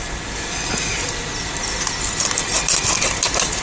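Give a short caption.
Fins being cut off a skinned fish on a fixed curved daranti (sickle blade set in a wooden block). Irregular sharp clicks and crunches come as the blade snaps through the fin spines.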